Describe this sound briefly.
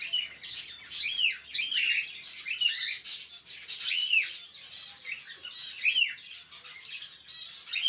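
Red-whiskered bulbul mimicking a cockatiel's call.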